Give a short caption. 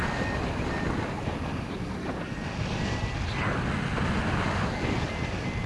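Airflow rushing over the camera microphone of a paraglider in flight, a steady loud rumbling wind noise.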